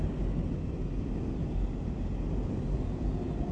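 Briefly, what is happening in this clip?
Blizzard wind driving snow across an icefield: a steady rushing noise with faint, drawn-out whistling tones rising and fading within it.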